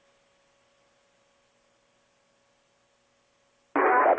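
A faint steady hum on the air-to-ground radio loop, then near the end a short, loud burst of narrow-band radio noise lasting under a second, like a transmission keying up and cutting off.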